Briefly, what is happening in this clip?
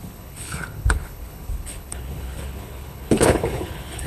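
Handling noise from an earbud and its cable being picked up and worked by hand: scattered light clicks and taps.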